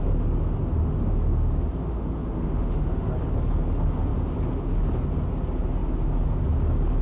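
Boat's engine running with a steady low drone, mixed with wind across the microphone.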